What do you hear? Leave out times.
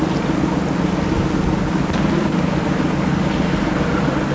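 Steady low drone of a car ferry's engines, heard from on board, with wind noise on the microphone.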